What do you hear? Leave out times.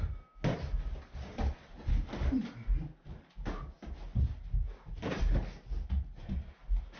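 Boxing gloves smacking on punches and blocks during sparring: an irregular string of sharp, loud slaps and thuds.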